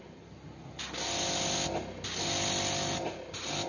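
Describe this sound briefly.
Water spraying in repeated bursts and splashing in a plastic tub while a wet puppy is bathed, with a faint even hum under the spray.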